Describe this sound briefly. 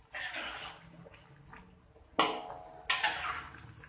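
Metal spatula scraping and clinking against the side and bottom of a metal cooking pot while stirring a fish-head curry. The sound comes as irregular scrapes and sharp knocks.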